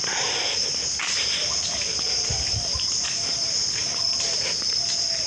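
Steady, high-pitched chorus of insects, with faint scuffing footsteps on a dirt path and a few faint short calls in the middle.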